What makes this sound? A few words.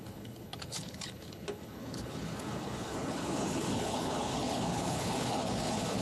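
background noise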